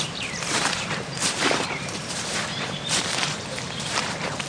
On a small farm in Wales. Using handheld Lom microphones on a stereo bar.
Cymru / Wales, United Kingdom, 19 February